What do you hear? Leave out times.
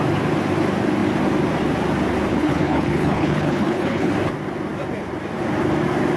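Steady machinery drone at a drilling rig.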